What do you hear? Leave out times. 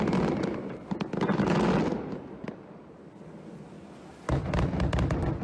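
Aerial fireworks display.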